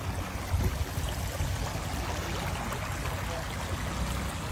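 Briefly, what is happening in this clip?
Water of a shallow stream flowing steadily over stones, a continuous rushing with a low rumble underneath.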